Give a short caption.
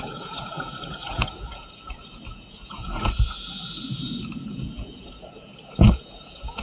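Underwater sound of scuba diving, played at double speed.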